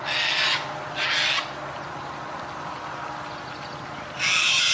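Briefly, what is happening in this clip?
Wild birds calling.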